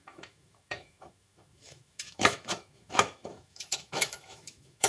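Steel front wheel axle of a moped being pushed and twisted through the fork leg and wheel hub: scattered metal clicks, clinks and light scrapes. The loudest are about two and a half, three and four seconds in, and just before the end.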